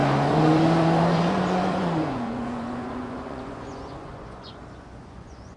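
A car engine pulling away, its pitch climbing as it accelerates, then dropping about one and a half seconds in as the car passes. After that it fades away steadily.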